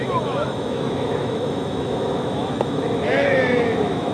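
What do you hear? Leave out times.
Indistinct voices of players and spectators around a softball field, with several louder shouts and calls coming in clusters.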